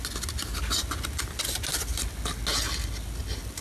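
Small scissors snipping through thin cardboard packaging: a faint, irregular series of short snips.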